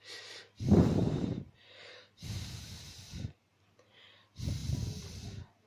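A person's heavy breaths close to the microphone: three loud, rushing exhales about two seconds apart, with softer breaths between them. A couple of sharp clicks come near the end.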